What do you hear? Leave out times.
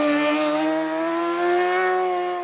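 Suzuki sport motorcycle racing at high revs, its engine note climbing in pitch and dropping back several times as it accelerates and slows for the bends.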